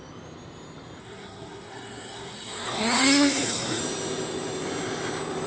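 Electric ducted-fan RC model jet (Banana Hobby Blitz RC A-10 Warthog, twin ducted fans) flying overhead: a faint steady whine that grows louder about two and a half seconds in, with its pitch rising and then holding.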